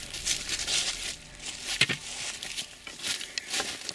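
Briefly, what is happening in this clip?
Footsteps crunching on dry leaves, grass and stones along a mountain path.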